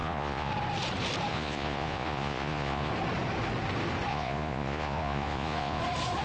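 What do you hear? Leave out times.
Avalanche effect on a film soundtrack: a steady, dense rush of tumbling snow with no break. A thin wavering tone runs over it throughout.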